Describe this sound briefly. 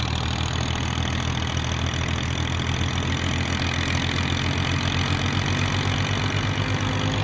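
Massey Ferguson 240 tractor's three-cylinder diesel running steadily under load, driving a wheat thresher through its PTO, with the thresher running along.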